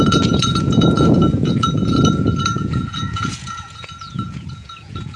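A livestock bell on a walking camel clanking with its steps, holding a steady high ringing note, over a low rumble that dies down about two and a half seconds in.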